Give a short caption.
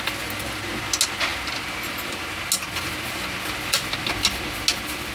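A few sharp, scattered metallic clicks and taps as a safe lock's case and its M6 screws are fitted against the inside of a steel safe door.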